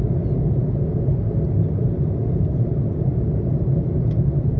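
Steady low roar inside the passenger cabin of an Airbus A330-300 with Rolls-Royce Trent 700 engines in cruise flight: engine and airflow noise.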